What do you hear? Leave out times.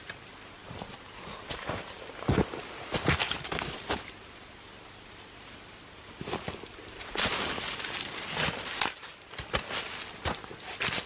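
Footsteps crunching in crusty snow, with snaps and knocks as twigs are handled, in several short bursts with quiet pauses between.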